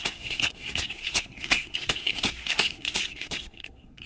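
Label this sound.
herb bundle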